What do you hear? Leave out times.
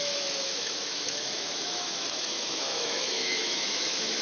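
A steady hiss with a few faint, short metallic clicks scattered through it, as the new wheel hub's mounting bolts are started by hand.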